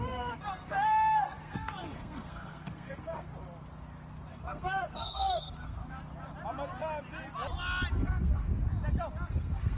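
Players and sideline voices shouting calls across a football field, one long loud shout about a second in. A short, high, steady blast of a referee's whistle about five seconds in. A low rumble comes in near the end.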